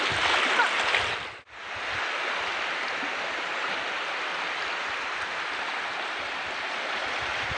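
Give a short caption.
Shallow seawater washing and lapping in a steady hiss of small waves, with light splashing.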